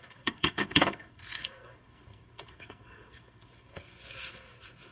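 Scissors snipping open a paper drink-mix packet, a few quick sharp clicks about a second in, followed by soft rustling hiss as the packet is handled and the powder is shaken out into a cup near the end.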